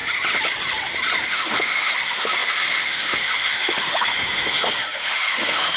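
Small choppy waves lapping against the side of an inflatable boat: a steady hiss with irregular soft slaps of water on the hull.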